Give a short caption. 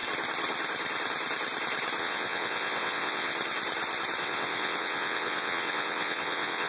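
Airsoft electric M4 (AEG) with a MOSFET firing full-auto in one long, unbroken burst.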